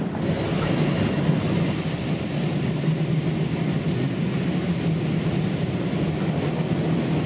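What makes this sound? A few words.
freight train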